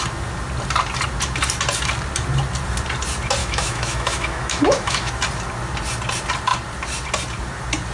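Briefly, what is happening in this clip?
Hand-held trigger spray bottle squeezed again and again, a string of quick irregular clicks and short spritzes as water is misted onto a section of hair.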